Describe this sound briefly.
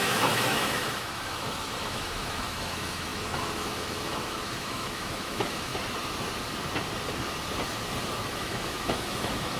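British Rail Class 205 'Thumper' diesel-electric multiple unit running in, its English Electric four-cylinder diesel engine growing louder as it draws near, with wheels clicking over rail joints and squealing.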